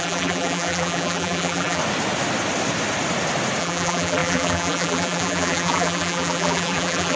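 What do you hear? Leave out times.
Waterfall: white water cascading over bare rock into a pool, a steady, even rushing of water.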